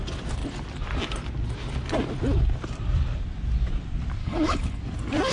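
Salvaged scrap being handled: irregular knocks and clatter, with three short squeaky creaks.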